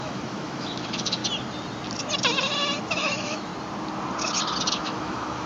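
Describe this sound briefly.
Domestic cat chattering at birds it is watching through a window: many short runs of quick, twittering chirps and clicks with brief pauses between them. This is the excited hunting chatter of a cat that sees prey out of reach.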